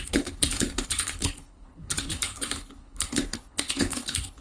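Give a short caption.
Typing on a computer keyboard.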